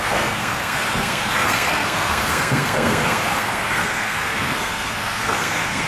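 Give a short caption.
Steady hum of a large indoor hall, with a few faint knocks scattered through it.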